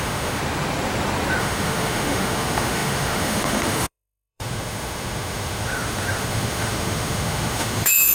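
A disc golf disc hits a chain basket: a sudden metallic clank, then about a second of chains jingling, over a steady outdoor hiss.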